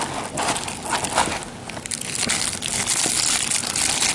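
Clear plastic packaging bag crinkling and rustling as it is pulled out and handled, with a few sharp clicks; the crackling grows louder and denser in the second half.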